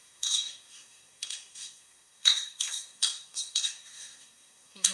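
Utensil scraping thick tahini out of a metal measuring cup into a blender jar: a string of short, irregular scrapes and clinks of metal on metal.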